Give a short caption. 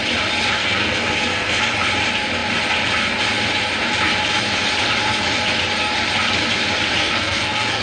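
Large motor-driven lathe running steadily while a cutting tool shaves a tamarind-wood log, a continuous hiss of cutting over the machine's hum.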